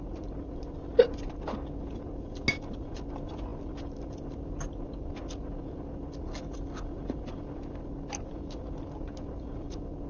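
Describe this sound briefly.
Eating sounds: scattered crunches and clicks as crispy fried chicken skin is bitten and chewed, with an occasional clink of a spoon against a bowl, two sharper knocks standing out, all over a steady low hum.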